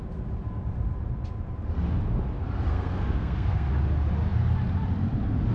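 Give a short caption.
Steady low outdoor rumble.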